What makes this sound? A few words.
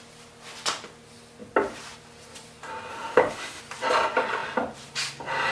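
drill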